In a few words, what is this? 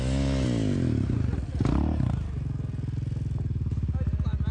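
quad bike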